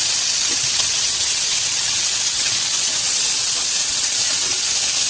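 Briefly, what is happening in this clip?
Longganisa sausages frying in hot oil in a pan, sizzling steadily with a few faint pops.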